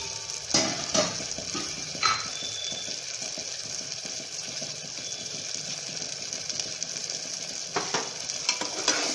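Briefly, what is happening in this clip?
Browned onions and a garlic, ginger, poppy seed and red chilli paste frying in oil in a pan, sizzling steadily while being stirred, with a few sharp knocks of the spatula against the pan.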